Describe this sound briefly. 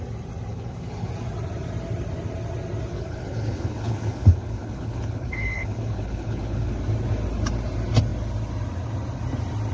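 Hyundai R2.0 four-cylinder turbodiesel idling, a steady low hum heard from inside the cabin. A few sharp clicks and knocks come at irregular moments.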